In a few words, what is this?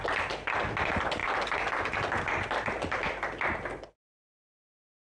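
applause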